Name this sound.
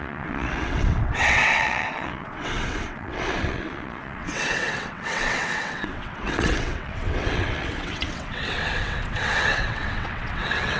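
breathing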